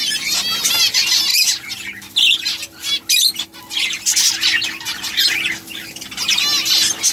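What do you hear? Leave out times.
Finches calling in repeated bursts of high-pitched chirping, with a faint steady low hum underneath.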